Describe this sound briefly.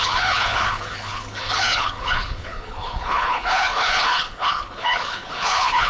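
A flock of farmyard fowl calling, many short overlapping calls one after another.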